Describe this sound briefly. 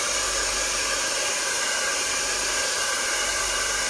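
Handheld hair dryer running steadily, blowing air onto a wet kitten's fur.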